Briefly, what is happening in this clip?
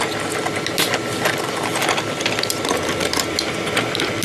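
Irregular hard plastic clicks, snaps and clatter of a 3D-printed foldable Peterbilt 379 toy truck as its parts are handled and folded together, over a faint steady hum.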